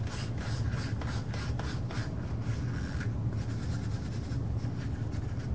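Stir stick scraping around the sides and bottom of a mixing cup while stirring resin: quick, regular strokes, about four a second, that grow fainter about halfway through.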